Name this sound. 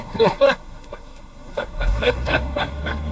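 car engine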